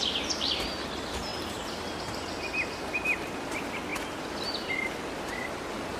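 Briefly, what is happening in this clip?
Small birds chirping.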